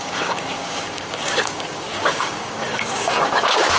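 A vizsla swimming close by in lake water: faint water sounds and the dog's breathing, getting louder near the end as it nears.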